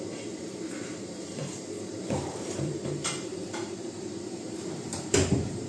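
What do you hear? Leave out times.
A few sharp clinks and knocks of plates and foil trays being handled.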